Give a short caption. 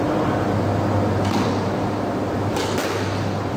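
Squash ball struck with rackets and hitting the court walls and floor.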